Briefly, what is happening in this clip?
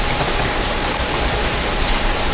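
Computer keyboard keys clicking as a line of code is typed: scattered, faint, irregular keystrokes over a low hiss.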